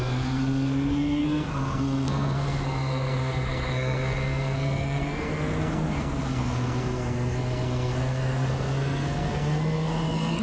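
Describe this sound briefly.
Racing kart's two-stroke engine at high revs, heard from on board the kart. The pitch holds steady on the straights, dips and climbs again through the corners, and jumps suddenly several times.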